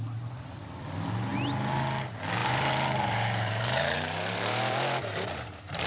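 Formula offroad buggy's engine revving hard as it claws up a steep dirt slope, its pitch rising and falling again and again, with its tyres churning and spraying dirt. The engine note drops away briefly about two seconds in and again about five and a half seconds in.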